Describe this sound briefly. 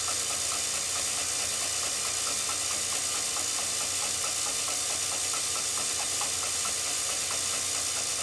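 W & J Barnes camelback drill press running steadily on its retrofitted electric motor and belt drive, with a steady high hiss and hum.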